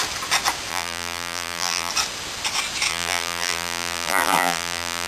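Steel bar scraping and tapping on a hot, freshly poured sand casting held in tongs, knocking off moulding sand, with light scattered clicks and a quick run of several harder metal knocks about four seconds in.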